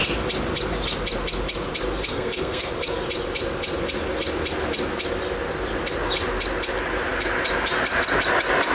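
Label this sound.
chirping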